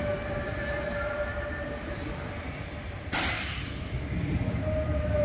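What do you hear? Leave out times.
Renfe series 447 electric commuter train running past along the platform, its traction motors whining in several tones that drift slowly in pitch over the rumble of wheels on rail.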